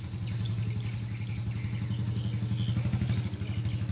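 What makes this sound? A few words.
engine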